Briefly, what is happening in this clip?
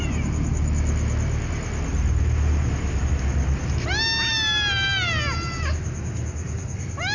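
Hungry kittens meowing.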